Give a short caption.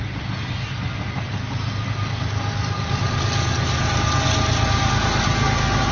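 CSX intermodal freight train rolling past, a steady rumble of container cars on the rails.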